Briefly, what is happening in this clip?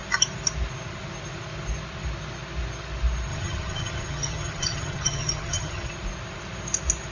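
Small, sharp metallic clicks and clinks, scattered and irregular, as the brass terminal screws and plastic parts of a 30-amp twist-lock plug are handled while wires are fitted into it. A steady low hum runs underneath.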